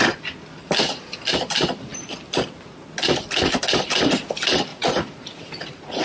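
Knitting needles clicking and wool rustling in irregular short bursts.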